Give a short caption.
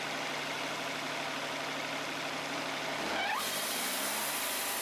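Wood-Mizer LT50 Wide portable sawmill's engine idling steadily.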